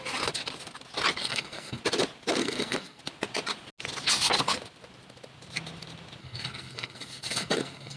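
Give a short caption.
Pages of a K-pop album photobook being turned and handled by hand: quiet, irregular paper rustling with short, sharper flicks as each page is flipped.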